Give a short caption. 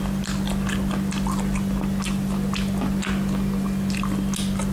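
Close-miked biting and chewing of a crispy fried chicken leg: many small crunches and mouth clicks.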